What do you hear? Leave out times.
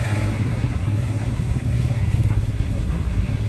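A steady low rumble over a general background hiss, even throughout with no sharp knocks.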